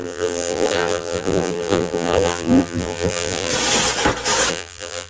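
A package being opened by hand: rustling and crinkling of its wrapping with scattered small clicks, a sharp snap about a second in, and a denser stretch of crinkling near the end.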